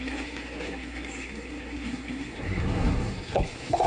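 Water running steadily from small pipe outlets into open fish tanks, with a few sharp plops near the end.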